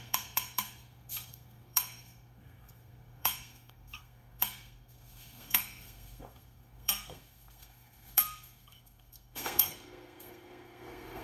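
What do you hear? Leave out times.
Hammer striking a punch to drive the upper bearing holder into a Flygt 3152 pump's stator housing.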